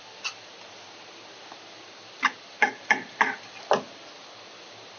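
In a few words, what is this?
knocking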